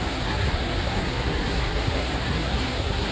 石岡水壩, Shigang Dist., Taichung City - barrage dam
a concrete gravity barrage dam, Binaural recordings, Sony PCM D100+ Soundman OKM II